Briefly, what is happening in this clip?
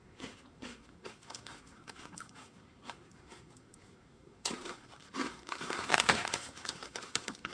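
Crunchy gyu-nabe flavoured snack pieces being bitten and chewed, in a run of irregular crackles, together with the plastic snack bag crinkling.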